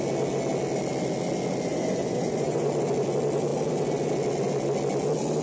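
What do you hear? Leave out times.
JJRC Tarantula X6 quadcopter's motors and propellers buzzing steadily, heard close up from the camera mounted on the drone.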